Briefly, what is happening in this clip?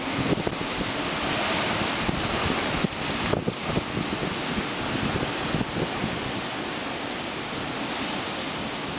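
Typhoon wind and driving rain in a continuous rushing noise, with a few stronger gusts rising out of it.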